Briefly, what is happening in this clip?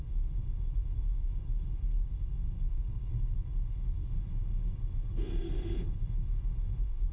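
Road noise inside a car at highway speed: a steady low rumble of tyres and engine.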